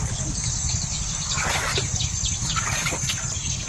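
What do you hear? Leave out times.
Steady high-pitched drone of insects, with scattered faint rustles and knocks and a low rumble underneath.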